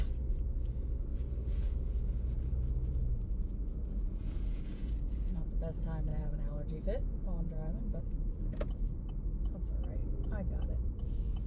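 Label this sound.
car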